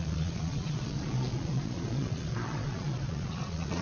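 A steady low hum from a running motor. A brief faint rustle comes about two and a half seconds in.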